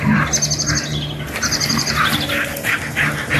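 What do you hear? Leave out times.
Galgos (Spanish greyhounds) playing.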